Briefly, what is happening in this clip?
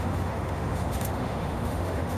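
Street background: a steady low hum with faint voices in the distance.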